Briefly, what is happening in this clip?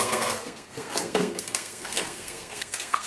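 Cardboard shipping box being opened by hand: irregular rustling, scraping and sharp clicks of the flaps and packing inside.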